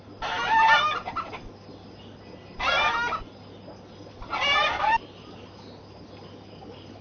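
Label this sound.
chicken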